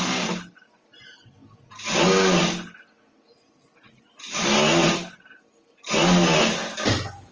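Electric sewing machine running in four short bursts of about a second each, its motor speeding up and slowing down each time, while a folded hem is stitched straight.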